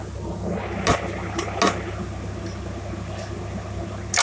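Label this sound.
handling noise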